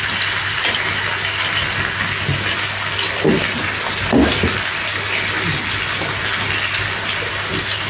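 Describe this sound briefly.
Meat sizzling on a tabletop Korean barbecue grill plate around a simmering hotpot: a steady frying hiss.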